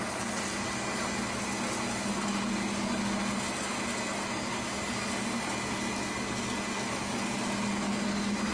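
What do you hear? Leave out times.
Gas blowtorch running with a steady, loud rushing hiss while searing salmon nigiri, over a low steady hum.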